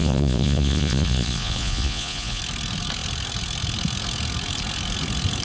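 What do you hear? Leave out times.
Road bike rolling over a compacted dirt road.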